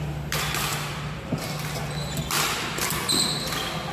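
Badminton rally: rackets striking the shuttlecock, one sharp hit about one and a half seconds in, with footsteps thudding and shoes squeaking on the court floor, over a low steady hum.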